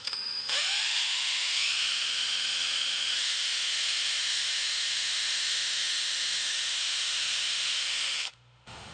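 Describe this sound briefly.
A single sharp knock.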